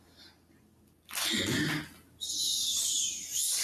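A performer's voice making non-word vocal sounds: a short voiced sound about a second in, then a breathy sound that falls in pitch, ending in a brief hiss.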